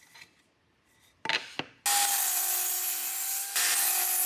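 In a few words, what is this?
woodworking machines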